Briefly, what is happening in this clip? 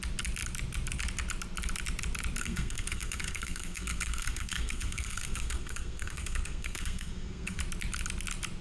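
Fast, continuous typing on a 65% custom mechanical keyboard with Kailh Box Jade clicky switches, an aluminium plate and PBT keycaps.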